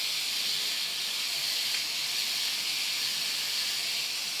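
Energised contactor with a non-original replacement coil giving a steady buzzing noise: the gap in the coil's magnet portion is loose, so the core vibrates inside.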